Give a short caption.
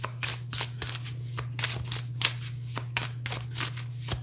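A deck of oracle cards being shuffled in the hands: a quick, irregular run of card flicks and snaps, over a steady low hum.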